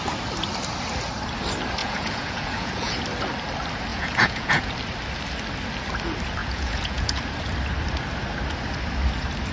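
Wind buffeting the microphone over choppy lake water, the rumble growing stronger from about five and a half seconds in, with two short sharp sounds near the middle.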